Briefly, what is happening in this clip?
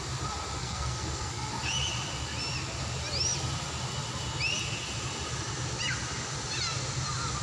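Outdoor ambience above a busy residential pool: a steady hum of background noise with faint, distant voices.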